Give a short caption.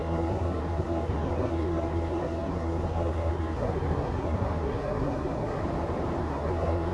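Steady running noise heard from inside a rubber-tyred Montreal Metro Azur car moving through the tunnel.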